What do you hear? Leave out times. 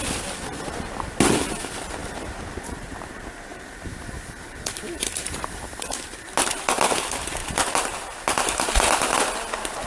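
Fireworks display.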